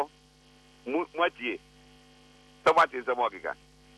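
Short bursts of a man's speech heard through a telephone line over a radio broadcast, sound cut off above the upper mid-range, with a steady electrical hum running underneath.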